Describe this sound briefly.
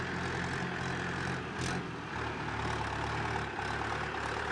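Mahindra tractor's diesel engine running steadily as the tractor drives slowly along.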